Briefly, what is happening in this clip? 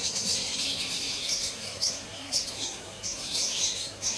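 Small birds chirping and twittering almost continuously, with short pauses, over a steady low hum.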